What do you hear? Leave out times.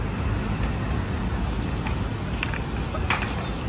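Skateboard wheels rolling over brick paving with a steady low rumble.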